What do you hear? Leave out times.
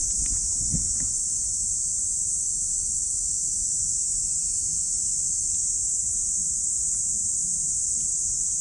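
A steady, high-pitched chorus of insects, one unbroken shrill hiss.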